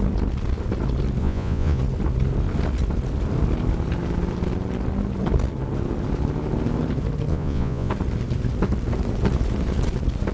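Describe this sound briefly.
Turbocharged four-cylinder engine of a Mitsubishi Lancer Evolution II rally car driven hard on a gravel stage. It climbs in pitch through each gear and drops at every shift, with gravel and stones rattling against the car's underside, heard from inside the cabin.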